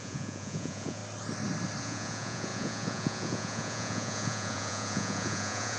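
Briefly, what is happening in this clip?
Ford 8630 Powershift tractor's turbocharged six-cylinder diesel working under load pulling a reversible plough, with a high whine over the engine note.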